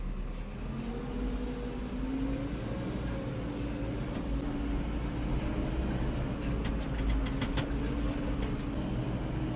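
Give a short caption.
A JCB backhoe loader's diesel engine running, heard from inside the cab.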